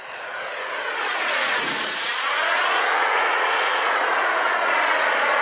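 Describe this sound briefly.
Wren 160 Pro model gas turbine in an Xcaliber Plus model jet, running as the jet makes a flypast.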